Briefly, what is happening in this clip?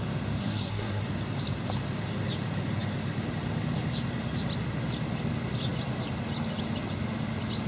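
Outdoor ambience: a steady low rumble under scattered short, high chirps of small birds.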